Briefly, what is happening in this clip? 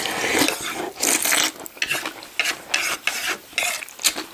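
Close-up eating sounds: chopsticks clicking and tapping against a bowl, with stretches of noodles being slurped.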